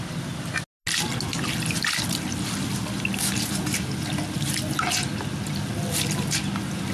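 Water dripping and splashing as hands lift soaked glass noodles out of a metal bowl of water, with a few sharp splashes and drips, the loudest soon after the start.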